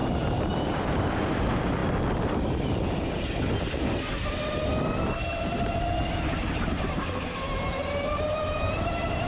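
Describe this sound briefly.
Go-kart's drive heard from onboard.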